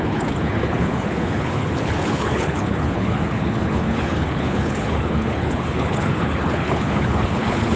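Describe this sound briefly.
Gentle waves lapping at the water's edge over a steady low hiss and hum.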